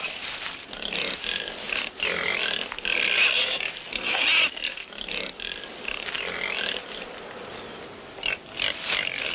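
An inobuta, a wild boar and domestic pig cross, giving repeated high squeals and grunts, with a run of short sharp calls near the end.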